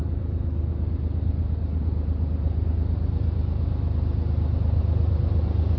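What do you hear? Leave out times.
Approaching CSX diesel freight locomotive, a steady low rumble that grows a little louder.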